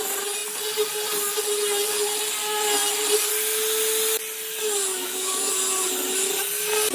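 Angle grinder with a sanding disc running steadily while sanding a wooden board: a steady motor whine over the hiss of abrasive rubbing the wood. The sound jumps briefly about halfway through, and the whine sits a little lower after that.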